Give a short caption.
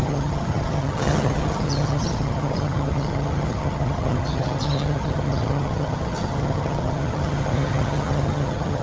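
Steady low rumble of urban street noise, with a few faint, short high chirps from a flock of Eurasian tree sparrows scattered through it.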